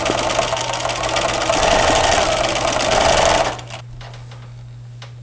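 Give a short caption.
Bernina sewing machine stitching in two runs.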